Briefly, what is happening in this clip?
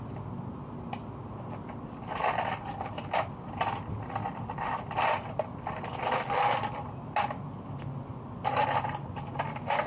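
A squirrel rummaging in a plastic toy cement mixer's drum: irregular clusters of clicks and rattles of plastic and seeds, over a steady low background hum.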